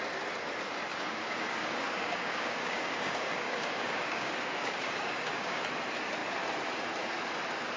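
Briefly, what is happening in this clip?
OO gauge model trains running along the layout's track: a steady whirring rush of wheels and motors on the rails.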